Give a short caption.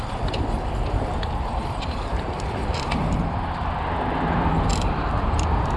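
Wind rumble on the microphone of a camera riding on a moving bicycle, with vehicle traffic noise swelling and fading as it passes.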